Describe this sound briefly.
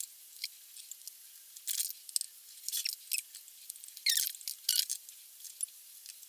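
Kitchen knife cutting a firm gelatin slab in a glass baking dish: faint, irregular short clicks and scrapes as the blade draws through the jelly and catches the glass bottom.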